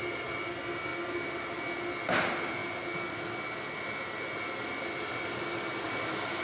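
Steady rumbling drone with a few held tones, and one sharp knock about two seconds in that rings out briefly.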